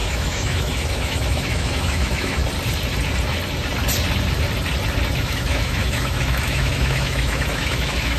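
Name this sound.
frying food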